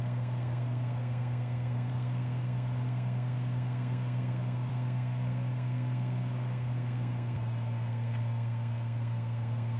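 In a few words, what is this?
aircraft engine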